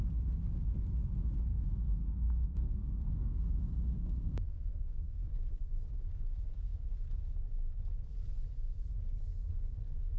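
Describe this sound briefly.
Road rumble inside a car's cabin while driving on an unpaved gravel road.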